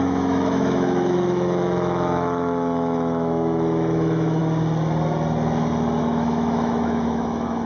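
Fieseler Storch light aircraft's piston engine droning as it flies low overhead; its pitch drops between about one and a half and four and a half seconds in as it passes, then holds steady and fades a little as it moves away.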